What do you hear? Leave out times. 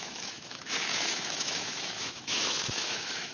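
Dry, crisp fallen leaves crunching and rustling as they are scooped and heaped over a small toy car, in several bursts with short pauses between them.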